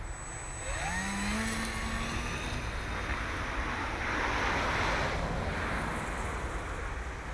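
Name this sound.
model airplane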